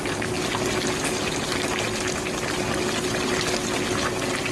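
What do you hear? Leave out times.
A stainless pan of paksiw na bangus (milkfish stew) simmering on the stove: a steady, quiet bubbling and crackle.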